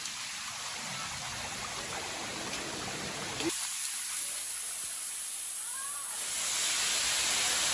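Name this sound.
stream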